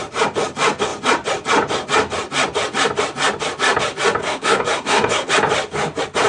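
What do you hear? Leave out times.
Handsaw sawing through wood: one short stroke, a pause.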